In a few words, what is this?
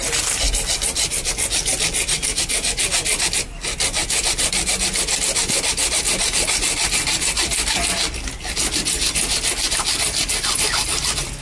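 hacksaw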